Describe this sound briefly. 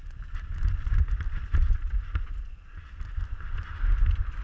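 Wind buffeting the helmet camera's microphone on a fast mountain-bike descent, a low rumble that swells and drops with speed. Over it, the Canyon Strive enduro bike rattles and clicks as it runs over dry, stony dirt singletrack.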